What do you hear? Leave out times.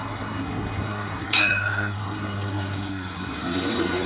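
Electric street tram running past on its rails with its rolling noise and motor hum, road traffic alongside.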